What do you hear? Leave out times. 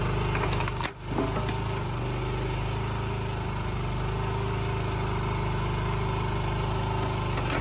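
Small gas engine of a trailer-mounted hydraulic log splitter running steadily, with a few brief knocks of wood being split and handled.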